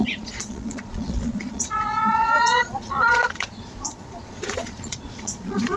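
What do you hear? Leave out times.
Hens clucking faintly while pecking at scattered crabapples.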